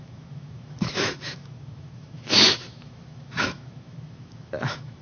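A man's sharp sniffs and breaths into a close microphone, four in a few seconds with the loudest in the middle, as he holds back tears.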